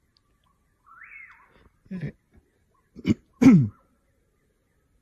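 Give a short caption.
Animal calls.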